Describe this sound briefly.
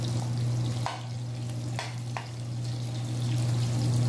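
Garlic and sliced onions sizzling in an aluminium frying pan, with a metal spoon clicking and scraping against the pan as they are stirred. A steady low hum runs underneath.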